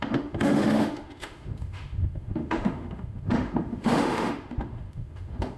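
Cordless power driver with a socket spinning out headlight mounting bolts in two short bursts, about half a second in and again about four seconds in, with light clicks and knocks of parts being handled in between.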